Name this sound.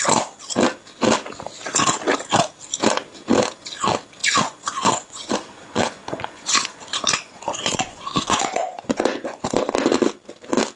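ice chewing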